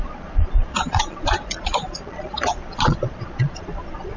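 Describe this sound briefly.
Irregular clicking of a computer mouse and keyboard at a desk.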